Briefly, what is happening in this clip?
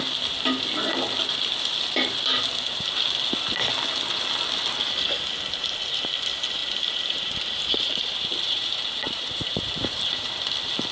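Seer fish (vanjaram) steaks shallow-frying in oil on a dosa griddle: steady sizzling full of fine crackles.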